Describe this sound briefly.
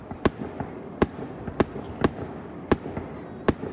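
Aerial fireworks shells bursting.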